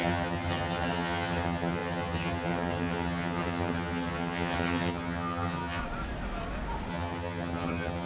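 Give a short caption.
Busy city street ambience: passing pedestrians talking and chatting over a steady low rumble of road traffic.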